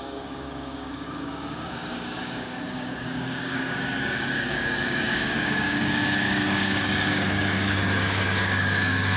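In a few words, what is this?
light aircraft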